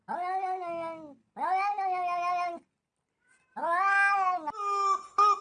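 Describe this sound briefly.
A domestic cat meowing.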